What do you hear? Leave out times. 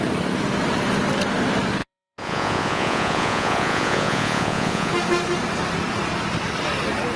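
Busy road traffic: a steady wash of passing cars and motorbikes.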